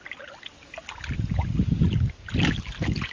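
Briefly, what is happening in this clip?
Thick muddy water sloshing and splashing as hands grope through a shallow mud-filled hole and grab a fish.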